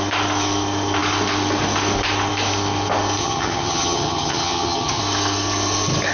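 Tormek wet grinder running, its motor giving a steady low hum, while a serrated knife blade is drawn slowly along the edge of the fine SG stone wheel, with a few faint ticks and scrapes from the blade on the stone.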